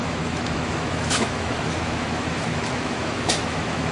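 A steady low machine hum fills the room, with two brief scuffs, about a third of the way in and again near the end.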